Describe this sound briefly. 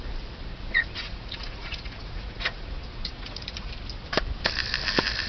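Pekin ducklings dabbling at plastic waterers and in straw bedding: faint scattered clicks and water patter from their bills.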